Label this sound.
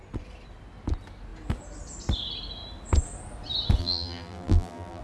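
footsteps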